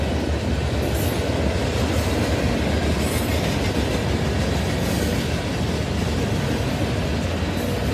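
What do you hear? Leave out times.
Freight train's diesel locomotive approaching with a steady low engine rumble.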